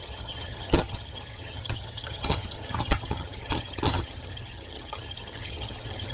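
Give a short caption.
Water running and splashing in a toy plastic kitchen sink as a hand washes in the basin. Sharp knocks and clatters.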